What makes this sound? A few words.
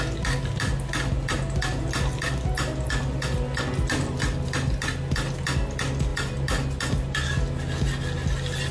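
spatula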